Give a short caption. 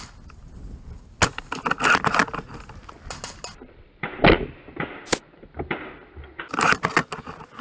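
Airsoft gunfire: a string of sharp cracks and clattering knocks.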